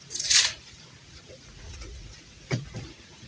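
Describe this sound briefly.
A fashion doll being dressed by hand.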